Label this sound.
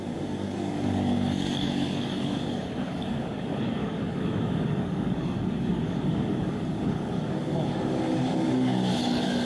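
road traffic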